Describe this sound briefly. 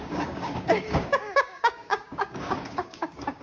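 Cardboard box scraping and hard plastic toy-track pieces knocking and clattering as the boxed Hot Wheels Ultimate Garage is tipped over and dumped out.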